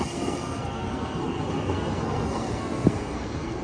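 Class 399 tram-train running past along the track in a steady rumble, with a single sharp knock about three seconds in.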